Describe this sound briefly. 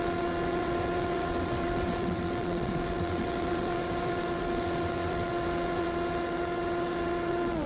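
Falcon Evo FPV flying wing's electric motor and propeller in flight, heard from the plane's onboard camera over a rush of wind.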